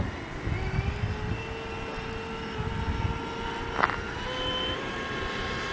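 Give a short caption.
Electric ducted fan of a radio-controlled jet (a Vasafan 90 unit on a Typhoon 700-68 1500 kV motor) whining steadily in flight.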